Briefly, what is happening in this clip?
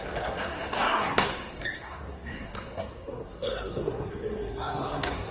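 Badminton rackets striking a shuttlecock in a doubles rally: sharp hits at irregular intervals, ringing in a large hall, with players' voices beneath them.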